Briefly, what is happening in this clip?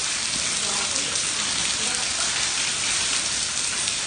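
Spring water falling in thin streams and drips from a rock-shelter overhang and splashing on the rock and ground below, a steady patter.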